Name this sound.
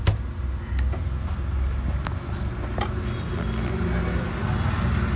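laptop handling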